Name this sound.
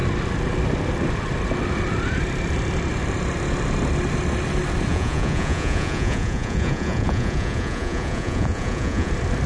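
vehicle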